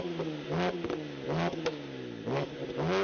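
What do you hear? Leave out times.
BMW 330i's N52 straight-six, exhaust straight-piped with the midpipe deleted, revved while parked in a string of quick throttle blips, with a few longer, higher revs. Sharp pops and cracks come from the tailpipes as the revs drop.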